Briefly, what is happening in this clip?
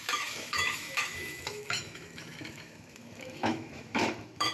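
Cumin, onion and curry leaves sizzling in hot oil in a small steel tempering pan while a ladle stirs and scrapes.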